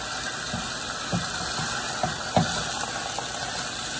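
Diced chicken breast sizzling steadily as it sears in a skillet over turned-up heat. A wooden spoon stirs it, knocking against the pan a few times, loudest about two and a half seconds in.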